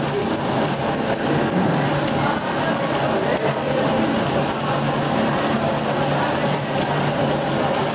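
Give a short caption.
Steady restaurant din: a constant mechanical hum under a dense hiss.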